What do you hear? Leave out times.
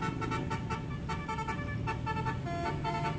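Tour bus's multi-trumpet basuri 'telolet' horn playing tunes note after note, over engine and traffic noise.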